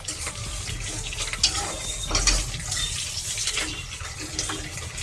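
Sliced onions and green chillies sizzling in hot oil in an aluminium pressure cooker, stirred with a spatula that scrapes now and then against the pot.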